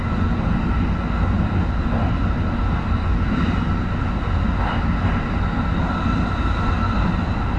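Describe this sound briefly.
Kintetsu 23000 series Ise-Shima Liner express train running, heard from inside the front cab.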